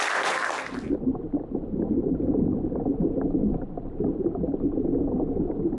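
Audience applause that cuts off abruptly about a second in, followed by a muffled, dense bubbling and gurgling of water.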